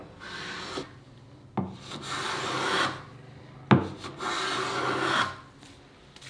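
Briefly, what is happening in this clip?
A hand tool worked across wood.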